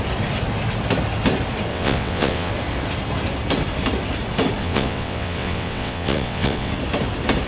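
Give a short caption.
Diesel locomotive hauling a freight train of covered wagons approaches and passes.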